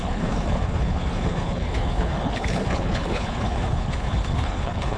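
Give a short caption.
Homemade all-wheel-drive mobility scooter driving steadily: a motor whine that fades and returns, over the continuous rumble of its wheels on the trail.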